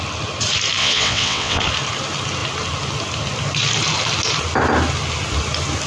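Potato balls frying in hot oil in a wok: a faint, steady sizzle that swells about half a second in and again about three and a half seconds in as more balls go into the oil, with a couple of soft knocks.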